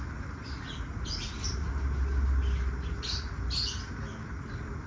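Black-winged lovebirds (Abyssinian lovebirds) chirping: scattered short high chirps, the loudest in two small clusters around the middle, over a low rumble.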